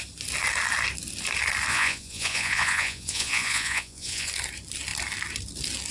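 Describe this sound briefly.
Dry, brittle soap pieces crushed and crumbled in the hands.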